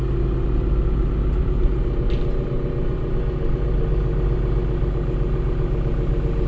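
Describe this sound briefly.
Interior sound of a Solaris Urbino 8,9 LE city bus under way: its Cummins ISB6.7 six-cylinder turbodiesel hums low and steady while a whine rises and falls several times as the bus speeds up and slows through its Voith D854.6 automatic gearbox. A few short rattles from the body and fittings come and go.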